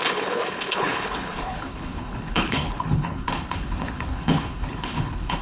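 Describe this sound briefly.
Small clicks and taps of hand work wiring a light switch: wire loops going onto the terminal screws and the screws being tightened.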